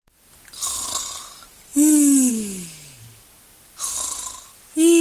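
A person snoring twice in an exaggerated way: each time a soft hissing breath in, then a loud drawn-out snore whose pitch slides steadily down. The second snore starts about five seconds in.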